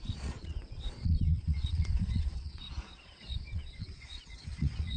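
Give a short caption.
Outdoor bush ambience.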